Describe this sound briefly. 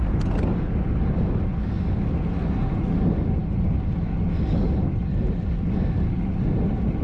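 Steady rush of wind over a GoPro HERO9's microphone on a moving road bike, with passing traffic swelling and fading several times.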